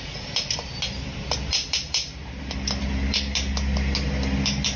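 Sharp, irregular metallic clicks of a socket wrench turning bolts on a Honda TMX 125 Alpha engine's crankcase, about two to three a second. A low rumble builds in the background from about three seconds in.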